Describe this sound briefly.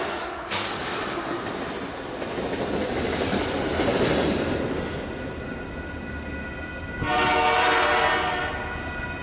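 Air horn of a Canadian Pacific GE AC44CW diesel locomotive leading a light-engine move, sounding the grade-crossing signal as it passes: two long blasts, a short one and a long one, the last the loudest.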